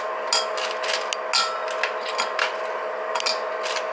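Oatmeal cookies being handled out of a plastic package and set on a porcelain cake stand: crinkling plastic and a string of light, irregular clicks and taps. A faint steady hum runs underneath.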